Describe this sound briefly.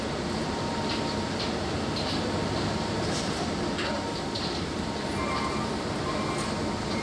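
Steady machinery rumble from the moored livestock ship, with a few sharp knocks scattered through it.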